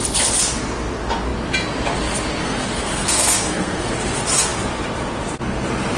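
A kitchen knife cutting through a bunch of fresh cilantro on a cutting board: a handful of short, crisp strokes, unevenly spaced, over a steady low hum.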